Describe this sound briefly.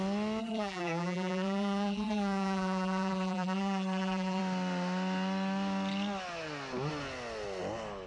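Two-stroke chainsaw carving into a redwood log.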